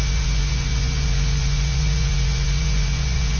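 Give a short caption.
Steady electrical mains hum with a hiss over it, unchanging throughout, with a few faint steady whine tones higher up.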